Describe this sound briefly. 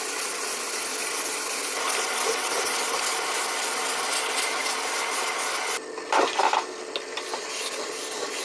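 Hand polishing of a hard steel Deba knife blade on a whetstone and with sandpaper: repeated back-and-forth scraping strokes of abrasive on steel, in several separate stretches.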